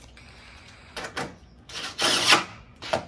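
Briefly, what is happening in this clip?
A cordless drill/driver running bolts into a car's front-end brackets.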